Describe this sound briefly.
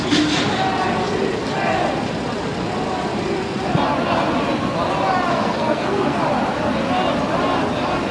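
Street ambience of indistinct voices from people and a crowd over steady traffic noise.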